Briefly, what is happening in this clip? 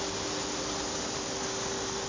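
Colines 200 bubble film extrusion line running.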